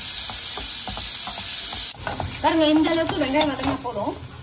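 Chopped onions sizzling in hot oil in a kadai, with a steel spoon stirring and scraping through them. About two seconds in, the sizzle suddenly drops lower and a loud, wavering pitched sound comes in over it for a couple of seconds.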